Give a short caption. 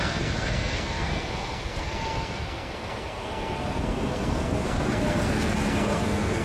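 Airbus A330-200 twin-jet airliner flying low past on landing approach.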